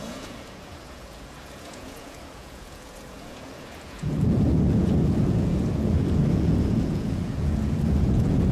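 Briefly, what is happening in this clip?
Steady rain falling.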